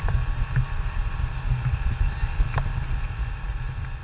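Wind buffeting the microphone over the steady drone of a 9.9 hp Mercury outboard running the boat at speed, with a few short sharp ticks.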